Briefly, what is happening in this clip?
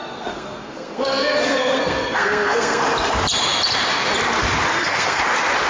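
Basketball bouncing on a hardwood court among players' and spectators' calling voices.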